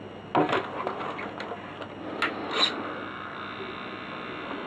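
A few sharp clicks and light knocks from hands handling the plastic-bodied RC model truck. The loudest comes about half a second in, and two smaller ones come near the middle, over a faint steady hum.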